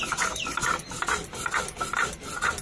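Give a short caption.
A stone roller rubbed back and forth on a stone grinding slab (shil-nora), grinding soaked poppy seeds and melon seeds into a paste.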